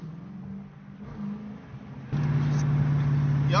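Dodge Challenger R/T's 5.7-litre Hemi V8 pulling under throttle, heard from inside the cabin. About two seconds in it goes to full throttle and becomes suddenly much louder, holding a strong steady drone with a deep rumble underneath near the end.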